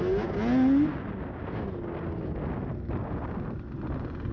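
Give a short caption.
Sport quad (ATV) engine being ridden on a sand trail, revving up and easing off as the throttle changes.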